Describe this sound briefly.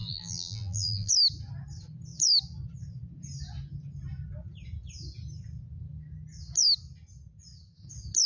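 Female white-eye (pleci) calling.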